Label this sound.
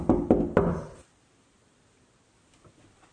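keyboard, door knock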